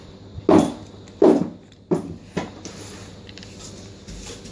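Crosman SNR357 CO2 revolver being worked: two loud sharp cracks less than a second apart, then two fainter clicks.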